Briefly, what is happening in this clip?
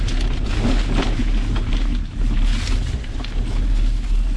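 Mountain bike riding a dirt singletrack, with steady wind rumble on the action camera's microphone and frequent rattles and clicks from the bike and tyres over the rough trail.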